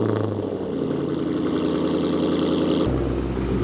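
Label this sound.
car engine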